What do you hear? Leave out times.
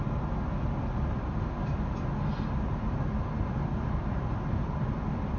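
Steady white noise inside the cabin of a Boeing 777-300ER cruising at flight level 350: an even hiss of airflow over a low rumble.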